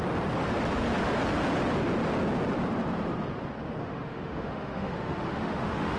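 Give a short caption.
Steady rush of wind over the microphone of a front-row on-ride camera on a B&M wing roller coaster in motion, mixed with the rumble of the train on the track.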